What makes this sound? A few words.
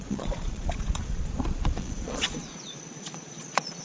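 river ambience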